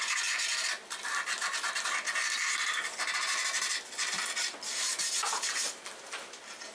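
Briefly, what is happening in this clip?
Small files and sandpaper rasping back and forth by hand over the wooden edges of a guitar body's f-holes, chamfering and rounding them.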